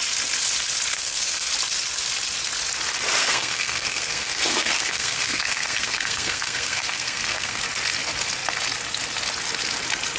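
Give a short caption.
Steak sizzling and frying on a hot gas griddle, a steady crackling hiss, with a few light clicks and knocks.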